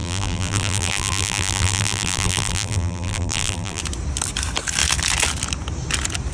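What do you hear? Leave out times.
Crinkly plastic snack wrapper crackling and tearing as a macaque handles it and pulls it open, in irregular spells of crinkling with short pauses between.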